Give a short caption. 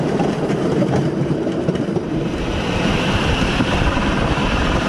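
Small motorcycle engine driving a motorodillo, a home-built wooden rail trolley, running steadily as the trolley rolls along the track.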